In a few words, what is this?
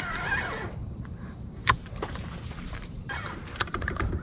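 fishing reel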